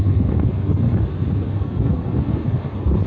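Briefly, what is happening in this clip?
Passenger train running at speed, heard from an open carriage window: the wheels rumble and clack over the rails, with wind buffeting the microphone.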